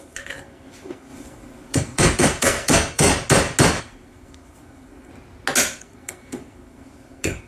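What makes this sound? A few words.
hammer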